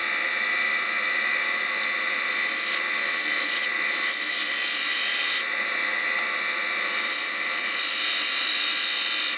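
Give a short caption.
Wood lathe running with a steady high whine while a hand-held turning tool scrapes and cuts the spinning wooden goblet stem.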